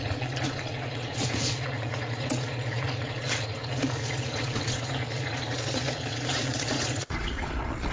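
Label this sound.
water pump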